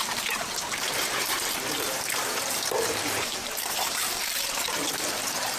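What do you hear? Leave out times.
A knife slicing fillets off a fish on a wet wooden cutting board: wet scraping and slicing.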